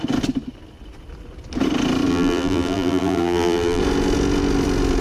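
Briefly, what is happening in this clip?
1987 Yamaha YZ125's two-stroke single-cylinder engine running under way on a dirt trail, heard from the rider's helmet, its pitch rising and falling as the throttle opens and closes.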